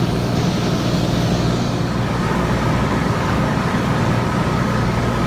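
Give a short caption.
Cessna 182's piston engine and propeller droning steadily, heard from inside the cabin, with a constant low hum and rushing air noise.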